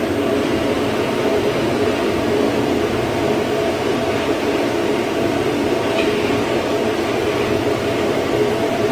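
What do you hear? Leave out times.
Milk boiling and frothing in a large iron kadhai, a steady bubbling rush.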